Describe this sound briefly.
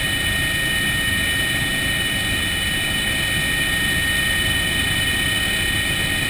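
Helicopter turbine engine and rotor in steady flight, heard from inside the cabin: a constant rumble with a steady high whine over it.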